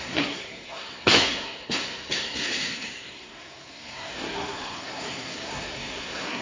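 Loaded barbell with bumper plates dropped onto a rubber gym floor: one heavy thud about a second in, followed by two smaller bounces.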